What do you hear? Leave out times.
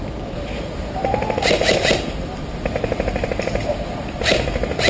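Airsoft guns firing.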